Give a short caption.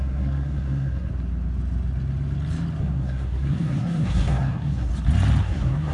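Ford 5.0 V8 in a 1986 Bronco II revving up and down as the truck crawls up rock ledges under load.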